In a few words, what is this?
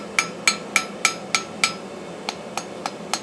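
hammer and anvil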